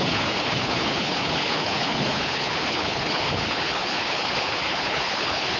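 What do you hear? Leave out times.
Torrential cyclone-driven rain pouring down in gusty wind, a steady loud hiss that does not let up.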